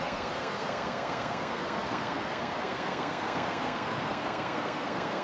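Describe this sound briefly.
Shallow rocky stream rushing and splashing over boulders in small rapids, a steady loud rush of water.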